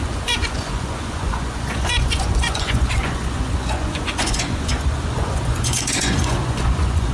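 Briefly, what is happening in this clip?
Zebra finches giving short, nasal, honking calls, one or two at a time.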